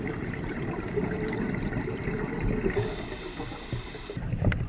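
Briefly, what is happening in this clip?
Scuba diver breathing through a regulator underwater: a short hiss as the demand valve opens on each inhalation.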